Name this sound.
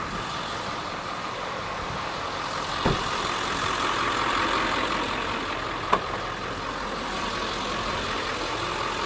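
vehicle engine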